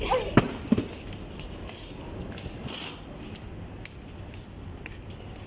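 Supermarket background noise: two sharp clicks about half a second and a second in, short rustling noises around two and three seconds in, and a brief faint voice at the start.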